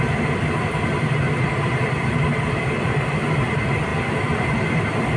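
Steady machine hum with a faint high whine above it, like a fan or appliance running.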